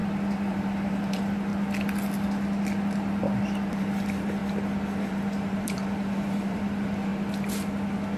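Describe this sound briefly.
A steady low hum, with soft wet squishing and scattered light clicks and taps as salmon flesh is pulled off the bones by hand on a wooden cutting board.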